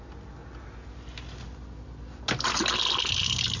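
Camper van cassette toilet flushing from its electric button: after a quiet start, water suddenly rushes into the bowl about two and a half seconds in and keeps running.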